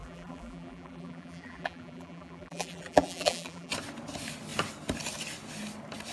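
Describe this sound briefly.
Metal spoon stirring and scraping inside a plastic blender jar, mashing powdered chocolate cream biscuits into chocolate spread.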